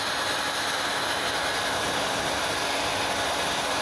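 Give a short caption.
Hand-held hair dryer blowing steadily, a rushing air noise whose tone shifts a few times.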